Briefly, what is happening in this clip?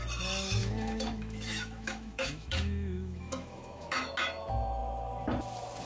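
Metal utensils clinking and scraping against a pan or dish during stirring, with a run of sharp clicks.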